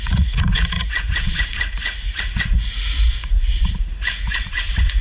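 Close-quarters airsoft skirmish heard on a head-mounted camera: irregular sharp clicks and snaps, several a second, from airsoft rifle fire and knocking kit. Under them is a low rumble of movement and wind on the microphone.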